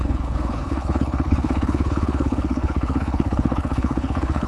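Supermoto motorcycle's single-cylinder engine running steadily at low, even revs as the bike rolls along, its firing pulses regular and unchanging.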